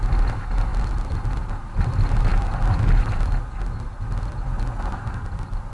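Road and engine noise inside a car cruising at about 40 km/h: a steady low rumble with tyre hiss.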